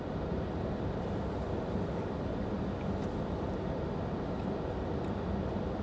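Steady low drone of a car running, heard inside its cabin.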